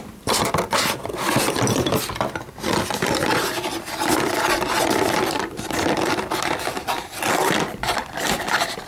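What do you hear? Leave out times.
Clear plastic packaging bag crinkling as it is handled and opened and the toy set's card is pulled out.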